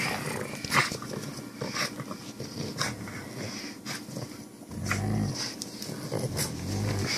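Two dogs growling in play while tugging at a toy: short low growls near the start, around five seconds in, and again about a second and a half later, among scattered sharp clicks and scuffles.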